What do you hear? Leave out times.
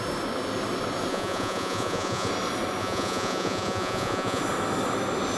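Turbine engine and spinning main rotor of a large RC scale SA-315B Lama model helicopter, a steady jet whine over a rushing noise. The whine rises slowly in pitch and the sound grows louder as the turbine spools up ahead of lift-off.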